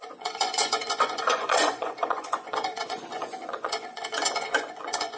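Steel hand tools working on a copper pipe: locking pliers squeezed shut on a copper patch sleeve and an adjustable wrench set against their handles, giving a run of small metallic clicks and clinks. One sharp, louder click comes about one and a half seconds in.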